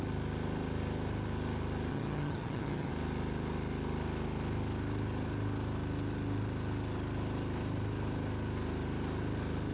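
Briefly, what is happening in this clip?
Predator 6.5 hp single-cylinder four-stroke engine driving a small boat motor, running steadily under way.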